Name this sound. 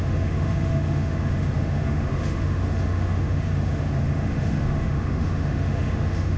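boat engine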